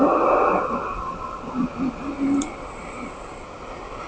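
Small handheld torch lighter burning with a soft, faint hiss while heating a metal stylus. The hiss dies down after about a second and a half, leaving near silence with a few faint low hums.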